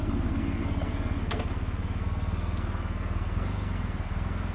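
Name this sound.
motorcycle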